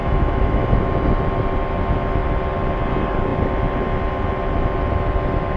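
Quad City Challenger II ultralight in cruise flight: its engine and propeller give a loud, steady drone of several held tones over a rushing noise, with no change in pitch.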